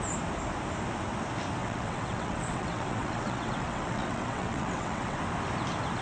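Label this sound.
bird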